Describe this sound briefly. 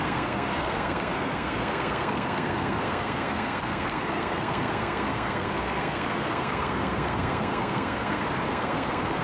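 Heavy rain falling steadily, splashing on wet ground.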